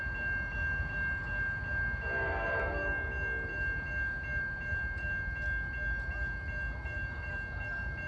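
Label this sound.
train horn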